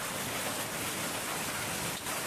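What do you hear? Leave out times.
Heavy rain pouring onto a flooded road and parked vehicles, a steady hiss.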